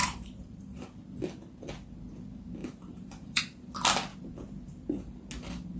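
A person biting and chewing a raw yardlong bean (snake bean), crisp crunches. Two louder crunches come, one under half a second in and one around three and a half seconds in, with softer chewing clicks between.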